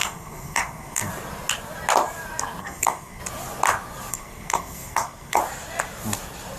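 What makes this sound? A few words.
hand claps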